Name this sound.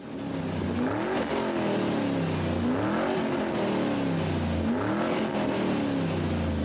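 car engine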